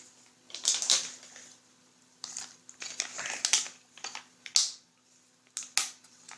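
Plastic miniatures and their packaging being handled: irregular clicks, taps and crinkly rustles.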